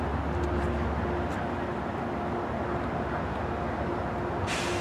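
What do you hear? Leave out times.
An approaching train runs with a low rumble and a steady hum.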